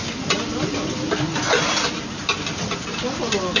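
Ramen kitchen at work: metal ladles and noodle strainers clinking against pots and bowls, about seven sharp clinks with the loudest a little under two seconds in, over a steady hiss from the stove and boiling pots.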